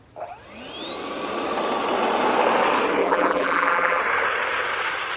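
64mm electric ducted fan of an FMS Rafale RC jet spooling up for takeoff: a whine that rises steeply in pitch, then holds at a steady high pitch, over a rush of air. It fades toward the end as the jet rolls away down the runway.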